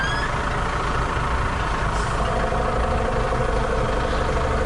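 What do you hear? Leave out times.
Heavy truck's diesel engine idling steadily.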